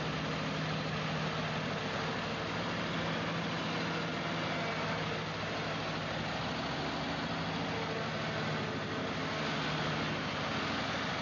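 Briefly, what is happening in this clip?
Billy Goat Z3000 stand-on blower with its 35 hp Briggs & Stratton engine running steadily.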